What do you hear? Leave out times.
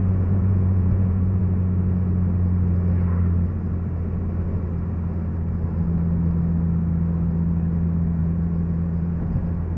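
Honda Civic Si's K20Z3 four-cylinder engine and road noise heard from inside the cabin while cruising steadily, a low even drone.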